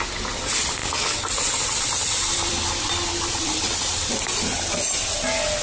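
Luchi (puffed wheat puris) sizzling as they deep-fry in hot oil in a wok, with a few light clicks of a metal slotted spoon as they are turned and lifted out.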